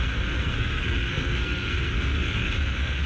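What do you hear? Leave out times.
Holden VY Commodore's 3.8-litre V6 running on track, a deep steady drone under a constant rush of wind and tyre noise.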